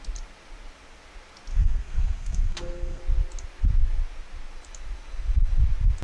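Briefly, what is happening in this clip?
Scattered computer mouse clicks while slides are navigated, with low thuds of a headset microphone being bumped and handled.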